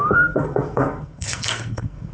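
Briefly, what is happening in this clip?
A person whistling a wandering, unsteady tune, alternating with short bursts of rapid tapping or knocking.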